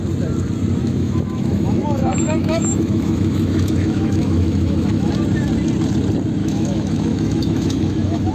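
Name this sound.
car engine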